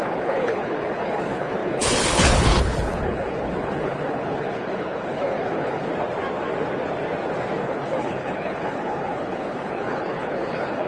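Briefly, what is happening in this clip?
Ballpark crowd murmur with scattered voices, steady throughout.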